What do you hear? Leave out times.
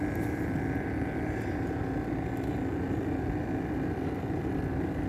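A boat engine running steadily, a constant hum with no change in pitch.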